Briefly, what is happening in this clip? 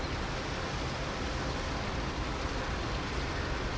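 Ferry Etretat's engines and machinery running as the ship arrives in port: a steady low rumble with a few faint humming tones above it.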